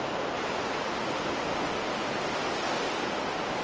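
Steady, even rushing noise of the open sea-cliff surroundings, without swells, knocks or voices.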